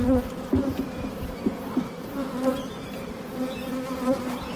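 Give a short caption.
Honeybees buzzing around an open hive, a steady hum with single bees swooping past close by. A few sharp clicks come through.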